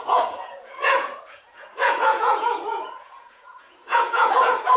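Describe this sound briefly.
Dogs barking during rough play, in quick runs of short barks with brief pauses between them.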